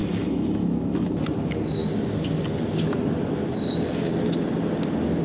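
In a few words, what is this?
bird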